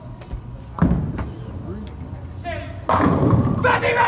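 Bowling ball released onto the lane with a loud thud about a second in, rolling with a low rumble, then crashing into the pins about two seconds later.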